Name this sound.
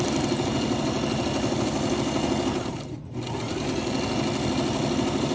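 sewing machine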